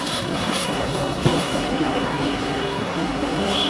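Steady roar of a commercial gas stove burner on full flame under a wok of simmering gravy, with a light knock about one and a half seconds in. A high steady whistle-like tone comes in near the end.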